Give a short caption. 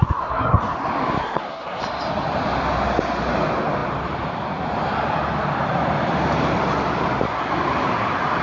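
Steady road traffic noise from a dual carriageway: the tyre and engine noise of cars and lorries passing.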